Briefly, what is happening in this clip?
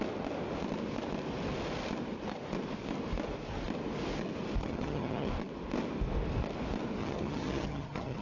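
Aerial fireworks display firing continuously: a dense run of bangs and crackles from launching and bursting shells, many in quick succession.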